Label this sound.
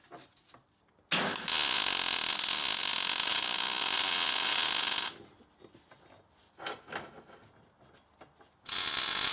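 welder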